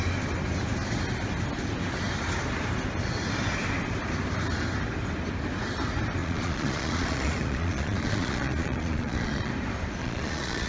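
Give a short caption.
Double-stack intermodal freight cars rolling past close by.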